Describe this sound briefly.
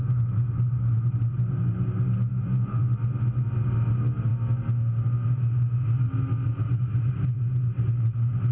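BMW 325i's straight-six engine running hard, heard from inside the car: a loud, steady low drone.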